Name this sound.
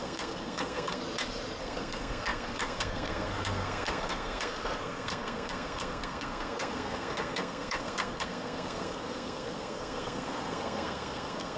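griddle spatula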